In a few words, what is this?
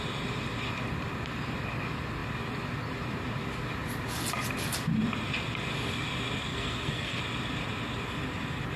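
tone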